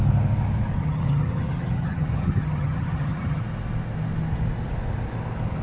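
Wind buffeting the microphone: a low, irregular rumble that rises and falls in gusts.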